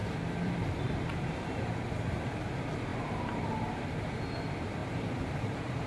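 Steady low machine hum over even background noise, with a faint falling tone drifting by twice.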